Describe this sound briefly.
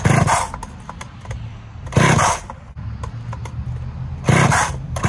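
Ported Poulan 54 cc two-stroke chainsaw being pull-started on choke: five quick rope pulls, the engine cranking over without catching. The saw has never had fuel in it and is expected to need several pulls to prime.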